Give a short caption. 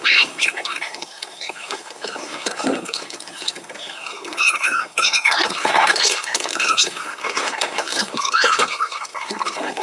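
Hands prying at and handling the plastic base of a laptop opened for a drive swap: irregular clicks, scrapes and rustles of plastic, some sharper snaps, over a faint steady high tone.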